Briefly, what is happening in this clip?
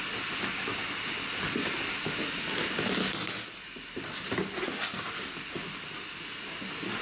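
Packing tape being picked at and ripped off a cardboard shipping box, with irregular tearing, crackling and rustling of cardboard.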